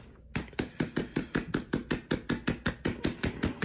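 Rapid, even knocking on a sneaker, about six taps a second, starting about half a second in: the shoe is being knocked to shake loose black nubuck renewal powder off the upper.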